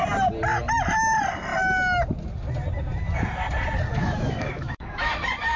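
Several gamecock roosters crowing, their calls overlapping in the first two seconds over steady low background noise, then a noisier jumble, with crowing starting again near the end.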